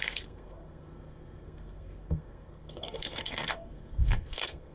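Oracle cards being shuffled by hand: a short burst of card rustling at the start, a soft knock about two seconds in, then a longer run of shuffling near the end with a dull knock in the middle of it.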